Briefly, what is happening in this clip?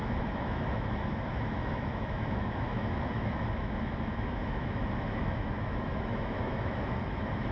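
Steady rush of air over the canopy inside the cockpit of an IS-28B2 two-seat glider in flight: an even, unbroken noise with no engine in it.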